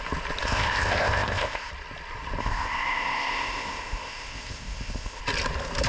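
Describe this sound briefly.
Small sea waves washing up the sand and right over the microphone.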